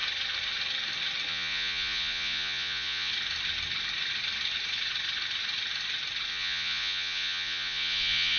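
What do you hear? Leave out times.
Sampled diesel-shunter sounds from a Loksound 5 DCC sound decoder in a model Sentinel, played through its small speaker.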